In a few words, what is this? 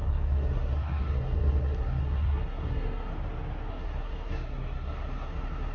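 truck engine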